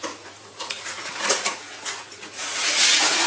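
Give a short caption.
A cardboard shipping box being opened by hand: irregular bursts of tape tearing, cardboard flaps scraping and plastic wrap rustling as the items inside are handled.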